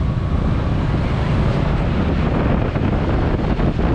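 Steady wind buffeting the microphone, heaviest in the lows, over the hum of passing street traffic.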